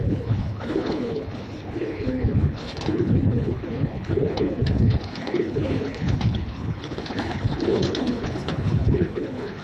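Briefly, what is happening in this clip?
A flock of domestic pigeons cooing over and over, many low wavering coos overlapping one another.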